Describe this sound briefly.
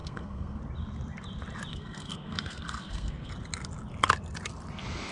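Close handling sounds as a hooked fish is worked free with pliers on a gravel bank.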